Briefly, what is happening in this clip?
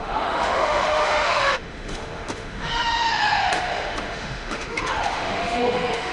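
Badminton doubles rally: rackets striking the shuttlecock in short sharp cracks, and court shoes squeaking on the court mat.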